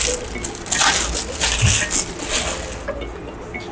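Clear plastic wrap crinkling in several bursts as it is pulled off a plastic lens hood, dying away after about three seconds.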